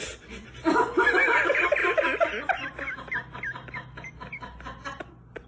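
A person giggling: a quick run of laughter starts about half a second in and trails off into quieter chuckles.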